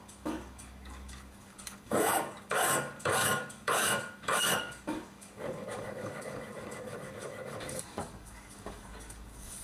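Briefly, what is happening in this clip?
Hand metalwork on small clock parts.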